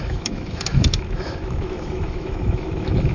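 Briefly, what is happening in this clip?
Mountain bike rolling over a dirt trail: wind buffeting the microphone, tyres crunching on dirt, and a few sharp rattles and clicks from the bike.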